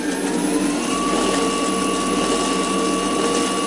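Extreme Bull K6 electric scooter's hub motor spinning its wheel freely at full throttle: a whine that rises for about the first second and then holds steady at top speed, about 150 km/h, over a steady whirring noise.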